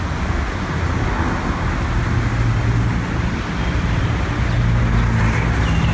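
Steady street traffic noise: the hum of passing vehicles.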